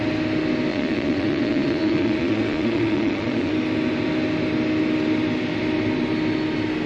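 Steady hum of a John Deere 4730 self-propelled sprayer running while spraying, heard from inside its cab, with a constant tone and even level throughout.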